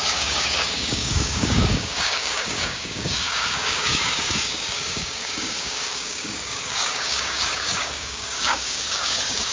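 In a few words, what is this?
air blow gun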